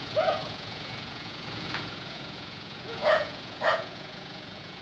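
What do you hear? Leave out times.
A dog barking.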